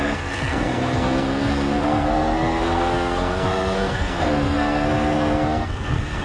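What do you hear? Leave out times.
Minsk motorcycle's two-stroke single-cylinder engine accelerating hard through the gears, its pitch climbing in each gear and dropping at three upshifts.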